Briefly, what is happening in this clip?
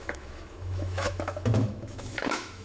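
Hot frying oil in a deep pot crackling, with a few sharp pops or clicks scattered over a steady low hum.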